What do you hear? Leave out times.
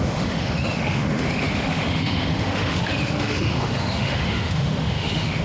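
Small waves lapping gently at the lake edge, a steady low wash of water, with faint high chirps from birds scattered through it.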